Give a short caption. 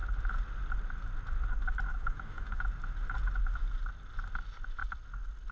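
Mountain bike descending a rocky dirt trail: wind rushing over a helmet-mounted camera's microphone and the tyres rolling over dirt and loose stones, swelling and easing with speed. A steady high buzz from the bike runs underneath, with occasional sharp knocks as it hits rocks.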